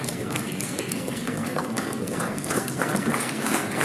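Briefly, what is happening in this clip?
Audience applauding.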